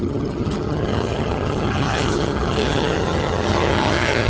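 A car engine running with a deep, steady rumble, then revving up with a rising pitch from about two seconds in, dropping away near the end.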